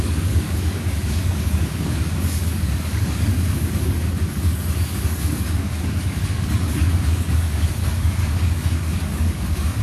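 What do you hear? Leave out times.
Freight cars of a CSX train, covered hoppers, tank cars and boxcars, rolling past close by: a loud, steady rumble and clatter of steel wheels on the rails.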